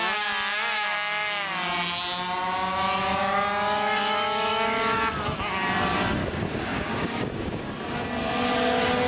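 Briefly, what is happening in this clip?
Vintage racing motorcycles running hard around a short circuit, several at once. Their engine notes repeatedly rise through the gears and drop as they pass and slow for the bends.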